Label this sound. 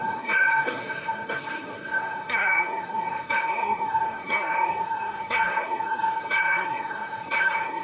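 crossing bell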